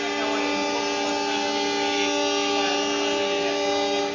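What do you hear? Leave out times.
Horn of a WDM-3A diesel locomotive on the departing train, sounding one long, steady blast of several notes together.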